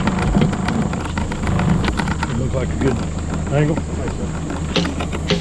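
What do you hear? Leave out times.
Mallet with a yellow plastic-and-rubber head driving a pipe bank pole into the mud.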